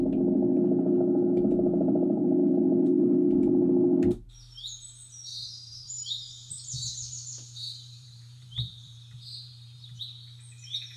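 A loud, steady, low-pitched ambient drone cuts off suddenly about four seconds in and is replaced by a looped recording of birds chirping and singing over a faint low hum.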